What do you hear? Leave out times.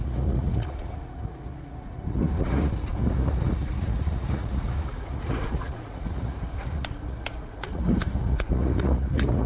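Wind buffeting the camera microphone in a deep, gusting rumble.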